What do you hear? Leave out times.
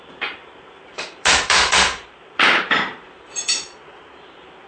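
Knocks and clinks of a cloth dryer stand's steel tubes and plastic connector pieces being handled and fitted together: a string of sharp knocks.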